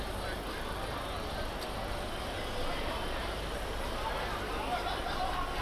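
City street ambience: passers-by talking and cars moving along the street, over a steady low rumble.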